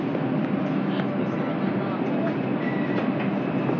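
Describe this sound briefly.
Bombardier R142 subway train heard from inside the car as it pulls out of the station and picks up speed into the tunnel.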